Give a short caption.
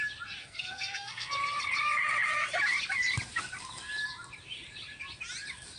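Young Ameraucana chicks peeping softly, many short high cheeps.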